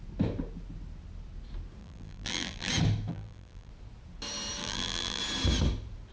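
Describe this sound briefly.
Cordless drill-driver running in several short bursts of motor whine, driving the fixing screws up into a cooker-hood extractor's housing.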